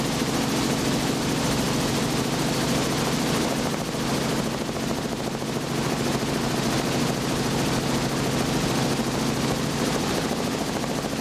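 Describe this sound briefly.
Robinson R44 helicopter in cruise, heard from inside the cabin with the doors off: the rotor and piston engine make a steady drone under heavy wind noise through the open doorway.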